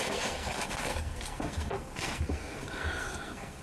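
Packaging rustling and crinkling as it is opened by hand, in scattered irregular crackles.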